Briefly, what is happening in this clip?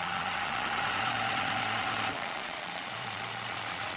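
Eicher Pro 5025 T tipper truck's diesel engine running with its speed stepping up and down several times as the hydraulic tipper body is raised and lowered. There are a few short knocks.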